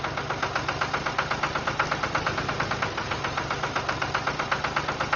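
Engine chugging steadily at about eight even beats a second, with a low hum underneath, like a small tractor engine running.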